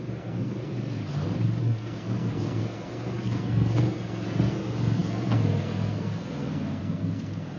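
MTI high-performance catamaran's engines running hard at speed, a steady low drone that swells and dips as the boat crosses the waves, with a few brief splashes or hull slaps in the middle.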